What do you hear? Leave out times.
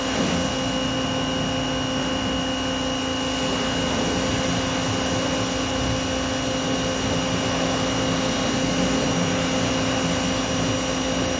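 CAT-branded Active 1800 psi, 2.0 gpm electric pressure washer running steadily, its piston pump humming under the hiss of a wide 40-degree spray rinsing soap foam off a truck's bodywork.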